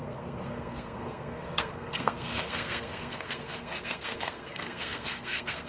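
Paper towel rubbing over a thin wooden star frame in quick, repeated strokes, wiping brown paint back off so the wood looks stained. One sharp click comes about one and a half seconds in, before the rubbing starts.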